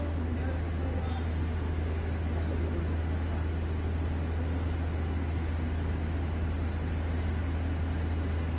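A steady, unbroken low drone of construction-site machinery running, over the even noise of a city street.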